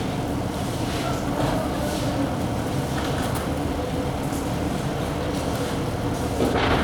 Carrer de Joan Blanques, Barcelona, España - Rain25032020BCNLockdown
Rain field recording made from a window during the COVID-19 lockdown.
Catalunya, España, 25 March